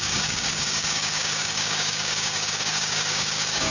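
Pressure washer with a rotary nozzle blasting water against a boat hull to strip fouling: a steady, loud hiss of spray with a low steady hum underneath that drops out near the end.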